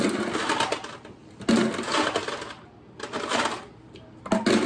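Ice cubes clattering into a gallon water jug, in four bursts about a second and a half apart.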